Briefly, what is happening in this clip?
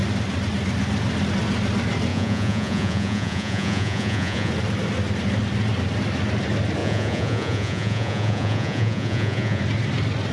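A double-stack intermodal freight train passing close by: steady rumble of the container-laden well cars rolling on the rails, over a low steady drone.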